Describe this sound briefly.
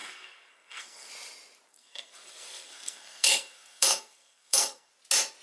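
Hammer blows on a hand punch driving a hole through a red-hot steel bar on an anvil.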